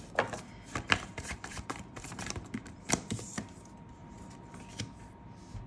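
Tarot cards being drawn and laid down on a table: scattered light taps and short sliding scrapes, the sharpest about a second and about two and a half seconds in.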